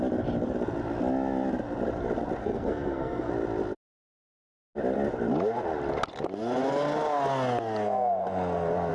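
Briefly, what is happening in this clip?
KTM 250 two-stroke enduro bike engine revving up and down as it is ridden hard over rough trail.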